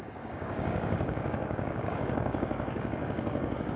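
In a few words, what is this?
machine gun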